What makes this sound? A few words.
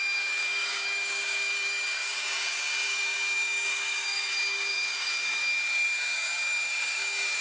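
CNC router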